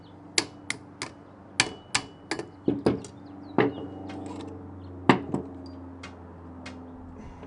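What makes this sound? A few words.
hand tools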